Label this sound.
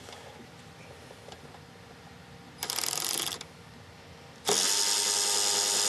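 power tool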